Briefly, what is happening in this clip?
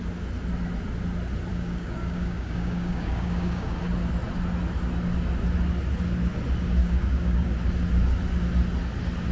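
A motor vehicle's engine running close by.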